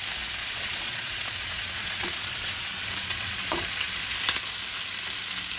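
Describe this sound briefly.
Hanwoo beef steaks sizzling steadily in hot oil in a frying pan, with a few light clicks.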